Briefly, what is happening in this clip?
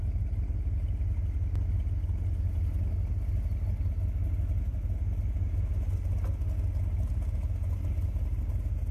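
Engine of a big-block Chevy V8 Jeep JK running with a steady deep rumble at low revs.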